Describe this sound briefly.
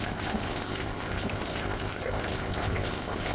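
Steady rain falling: a dense patter of drops over a constant rush of water, even throughout.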